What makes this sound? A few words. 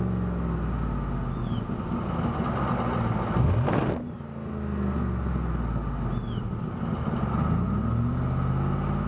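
truck exhaust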